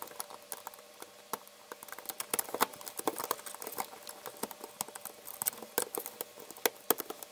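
Rubber bands being worked off the clear plastic pins of a Rainbow Loom with a plastic hook: many small, irregular clicks and taps.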